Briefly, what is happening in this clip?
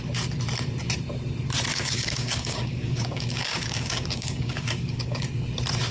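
Folded paper origami figures rustling and crinkling faintly as hands turn and handle them, in scattered short rustles over a low steady hum.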